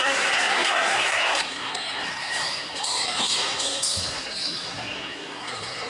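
A basketball bouncing on a hardwood gym floor, with voices around it in a large gym; the overall din drops a little about one and a half seconds in.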